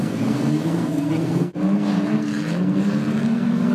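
Several unlimited banger racing cars' engines running and revving together as the pack races past, with rising and falling engine notes. The sound cuts out for an instant near the middle.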